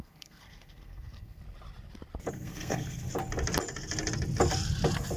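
Fixed-grip double chairlift running: the haul rope and sheaves give a low rumble with a rapid clicking rattle. The sound sets in about two seconds in and grows louder.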